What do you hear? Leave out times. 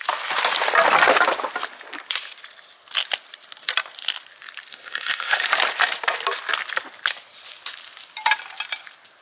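A campfire being laid and lit.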